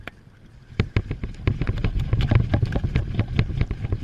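Spinning reel's drag giving line as a hooked fish runs on a speed jig: a dense, irregular clicking over a low rumble of handling, starting about a second in.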